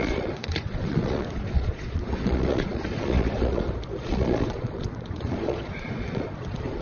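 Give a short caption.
Small wood fire burning in a folding metal firebox stove.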